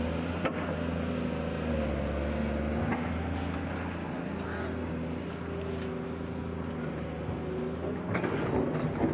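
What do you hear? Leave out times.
Caterpillar tracked excavator's diesel engine running, its pitch rising and falling with the load as it digs and loads a dump truck. Occasional sharp knocks.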